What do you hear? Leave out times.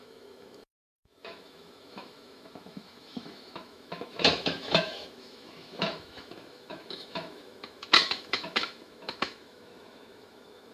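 Light clicks and clinks of a stainless steel pot and its glass lid being handled on a gas hob, in two short bunches, over faint room noise.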